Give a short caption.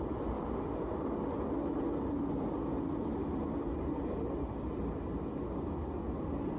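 CAF-built Bucharest Metro train running through a tunnel, heard from inside the car: a steady rumble of wheels on rails.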